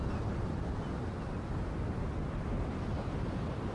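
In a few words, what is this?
waves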